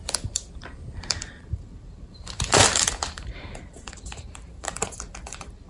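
Plastic packaging being handled, crinkling in short irregular crackles, with the loudest rustle about two and a half seconds in.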